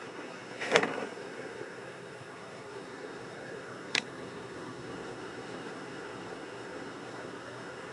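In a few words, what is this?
machine hum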